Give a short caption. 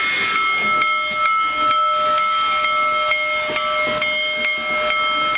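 A train rolls past with wheel rumble and squeal from its cars.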